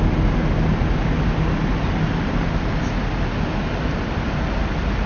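Road traffic on a city street: a steady rush of vehicle noise that eases off slightly towards the end.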